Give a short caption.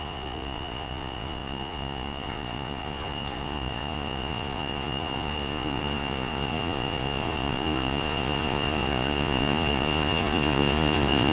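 English Electric Class 40 diesel locomotive drawing slowly past, its 16-cylinder engine rumbling under a steady high turbocharger whistle.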